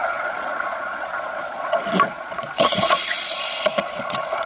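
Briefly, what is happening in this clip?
A scuba diver breathing underwater through a regulator.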